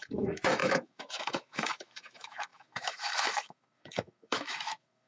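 A sealed Artifacts hockey card box being torn open and its contents handled: irregular crinkling, tearing and rustling of wrapping and cardboard.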